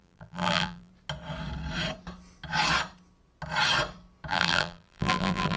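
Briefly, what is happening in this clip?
Flat hand file rasping across a threaded steel pin from an adjustable wrench. It starts as about six separate strokes.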